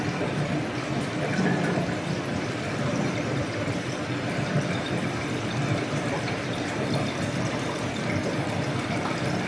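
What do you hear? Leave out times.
Steady running and bubbling water in a 600-litre aquarium, the water circulating through the tank without a break.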